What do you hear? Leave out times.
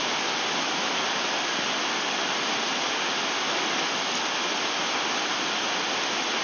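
Steady, even rush of a small river's flowing water, faint and unchanging.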